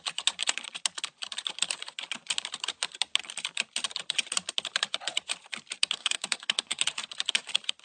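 Plastic wrapper being crumpled and handled: a dense, fast, irregular crackling that stops abruptly just after the end with one louder crackle.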